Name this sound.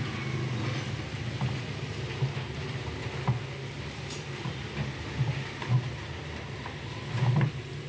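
washing machine panel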